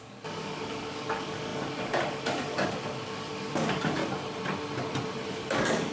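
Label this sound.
body shop work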